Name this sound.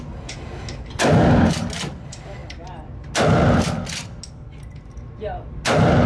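shotgun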